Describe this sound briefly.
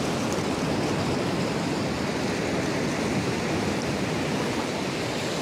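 Atlantic surf washing up the sand at the water's edge: a steady rush of breaking waves.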